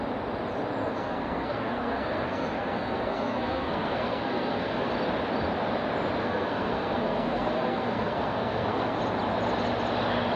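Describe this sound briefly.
Distant Slovenian class 664 diesel locomotive, with its EMD two-stroke engine, running towards the listener with a freight train, its drone growing steadily louder as it approaches. Birds call over it, one with an evenly repeated high note.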